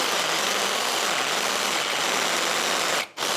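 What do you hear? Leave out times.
Mollar MLR-CID20500-U cordless impact drill hammer-drilling into a concrete block with a long masonry bit.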